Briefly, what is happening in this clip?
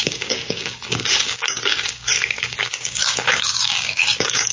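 Crunching and chewing of crispy fried chicken, Kyochon Honey Combo wings and drumsticks, eaten by hand: a steady run of sharp crackles as the coating is bitten and chewed.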